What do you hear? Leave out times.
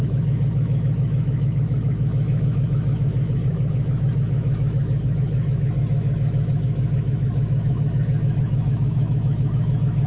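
Chrysler 6.1 Hemi V8 on an engine run stand idling steadily at about 800 rpm, running on a new Hotwire wiring harness.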